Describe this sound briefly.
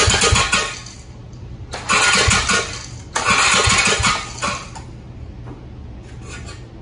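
10 hp Briggs & Stratton L-head engine being cranked over by a cordless drill on the flywheel nut during a compression test.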